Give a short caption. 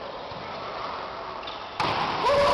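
Spectators and players shouting in an echoing sports hall.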